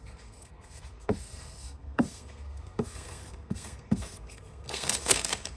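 Hands pressing and rubbing matte vinyl film onto a truck hood to work out air bubbles: five soft taps and knocks, then a brief burst of rustling and scraping about four and a half seconds in.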